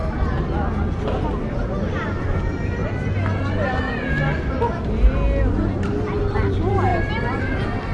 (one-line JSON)
{"title": "piazza grande, Novigrad, Croatia - evening scape", "date": "2013-07-16 21:23:00", "description": "people chatting, young blackbird, moped ...", "latitude": "45.32", "longitude": "13.56", "altitude": "7", "timezone": "Europe/Zagreb"}